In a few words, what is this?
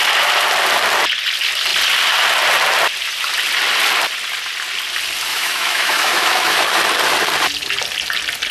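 frying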